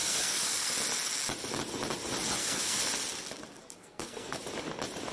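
Aerial fireworks launching and bursting in quick succession, with dense crackling from the exploding stars. The barrage thins a little past halfway, then a sharp loud bang about three and a half seconds in sets off more crackling.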